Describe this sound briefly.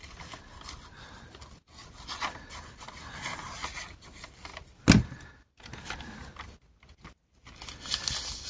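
Paper rustling, rubbing and crinkling as hands smooth a glued book page onto scrunched brown packing paper and handle the crinkly pocket.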